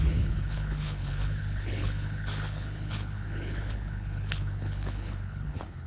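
Footsteps crunching and rustling through dry fallen leaves at an irregular walking pace, over a steady low engine drone.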